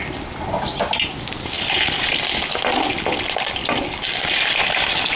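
Sliced beef steak going into hot lard in a clay cazuela, starting to sizzle and crackle about two seconds in. A wooden spatula clicks and scrapes as the meat is pushed off the plate.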